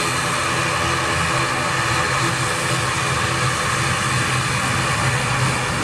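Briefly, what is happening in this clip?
The ATR 72-600 turboprop's two Pratt & Whitney PW127M engines and propellers running at taxi power. It is a steady drone with several steady tones over it.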